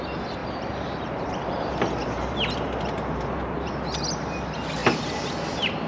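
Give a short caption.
Short bird chirps scattered over a steady outdoor background hiss.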